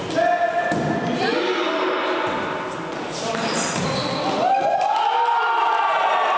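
Indoor volleyball rally in an echoing gym: sharp thuds of the ball being hit, with players shouting calls. From about four and a half seconds in come loud drawn-out shouts as the team wins the point with a spike.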